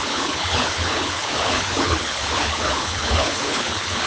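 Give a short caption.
Cordless stick vacuum running steadily while being pushed back and forth over a wood-plank floor.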